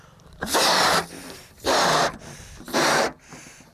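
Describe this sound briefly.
A person blowing up a rubber balloon by mouth.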